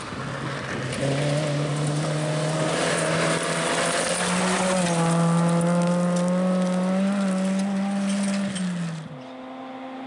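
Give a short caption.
Toyota Corolla hatchback rally car driven hard on gravel: the engine note rises as it accelerates, holds high while it passes close with gravel spraying from the tyres.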